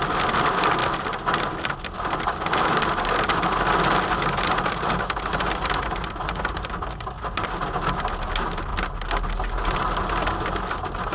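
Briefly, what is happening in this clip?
Heavy rain drumming on the car's roof and windscreen, heard from inside the cabin, with the car's engine and tyres on the wet road underneath.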